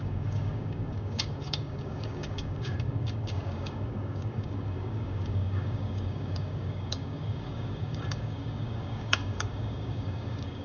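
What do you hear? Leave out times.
Scattered sharp plastic clicks and taps as a smartphone's circuit board and plastic housing are handled and pressed together.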